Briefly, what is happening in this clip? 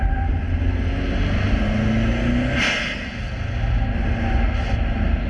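Subaru Impreza's flat-four boxer engine running hard round a circuit, its pitch climbing.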